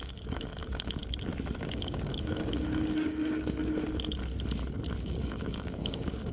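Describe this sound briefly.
Mountain bike riding over a dirt trail: tyres rolling on the dirt, the bike rattling with many small clicks, and a steady low rumble of wind on the microphone.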